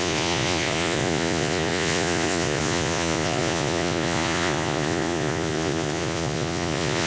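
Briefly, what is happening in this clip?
Sport modified dirt track race cars running laps, several engines going at once, their pitch rising and falling as the cars pass.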